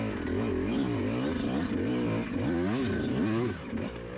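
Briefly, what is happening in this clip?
Yamaha YZ125X's two-stroke single-cylinder dirt bike engine, revving up and down again and again as it is ridden off-road.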